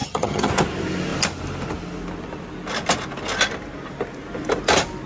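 Crank of a Bandai gashapon capsule-toy machine being turned, a quick run of ratcheting clicks and clunks. Then a few separate plastic knocks and clicks as the capsule is taken from the dispensing chute's flap.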